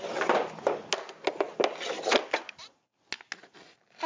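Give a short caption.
Youth hockey stick blade clacking against a puck and scraping on a concrete floor in irregular taps while stickhandling.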